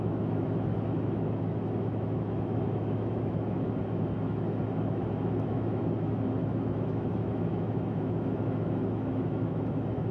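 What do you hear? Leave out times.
Steady cabin drone of a Bombardier CRJ700 regional jet in flight, heard inside the cabin: the rear-mounted GE CF34 turbofans and the rushing airflow make an even, unchanging roar with a low hum underneath.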